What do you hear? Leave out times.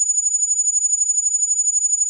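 A pure 6912 Hz sine-wave test tone, a single high-pitched steady whistle held at a constant level.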